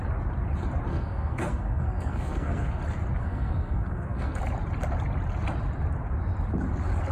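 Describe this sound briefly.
A paddle dipping and pulling through water as a small flat-bottomed boat is paddled, with water trickling off the blade. A few sharp knocks stand out over it.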